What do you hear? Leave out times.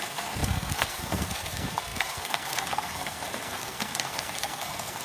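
Heavy rain pouring down steadily.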